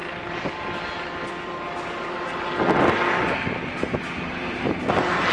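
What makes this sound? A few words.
drone engine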